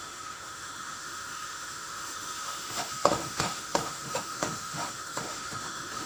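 Blended chili and spice paste sizzling as it is sautéed in a nonstick frying pan. From about halfway through, a spatula scrapes and taps against the pan several times a second as the paste is stirred.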